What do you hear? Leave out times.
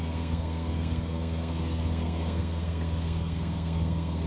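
Cockpit sound of a 1977 Cessna 150 Aerobat's four-cylinder Continental O-200 engine and propeller running steadily in a spin.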